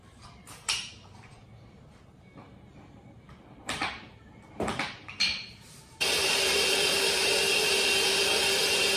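A few sharp knocks as vinyl plank flooring is fitted and tapped into place. About five and a half seconds in, a loud electric power-tool motor from the miter saw and shop-vacuum setup cuts in suddenly and runs steadily, a constant whine over a hiss.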